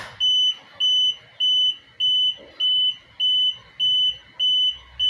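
Satellite finder meter beeping steadily, a short high beep repeating at an even pace of about five every three seconds. The beeping signals that the meter has locked onto the satellite's signal while the dish is being aimed.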